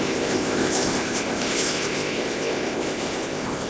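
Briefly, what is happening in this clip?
Red-and-white VR commuter electric train running past on the near track.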